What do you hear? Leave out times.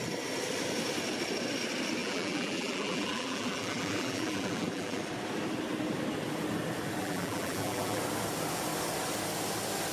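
Kubota M7171 tractor's four-cylinder diesel running steadily under load while pulling a combined rotary harrow and maize planter through the soil, a continuous drone of engine and working machinery.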